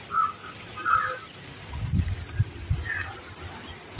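Cricket chirping: short high-pitched pulses at an even pace, about four a second, merging into a continuous trill near the end. A few soft low thumps sound about two seconds in.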